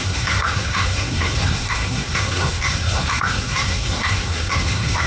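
Typing on a smartphone's touchscreen keyboard: a run of faint, irregular clicks, about three or four a second.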